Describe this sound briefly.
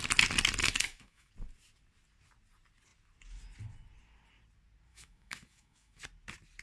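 Tarot cards being shuffled by hand.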